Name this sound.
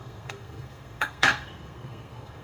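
spoon and pan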